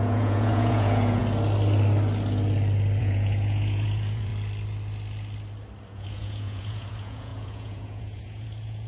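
A school bus drives past close by, its engine and tyres swelling to a peak about two seconds in and then fading. A second later a heavy-duty pickup truck comes by close, its engine and tyre noise starting abruptly after a short lull and staying steady to the end.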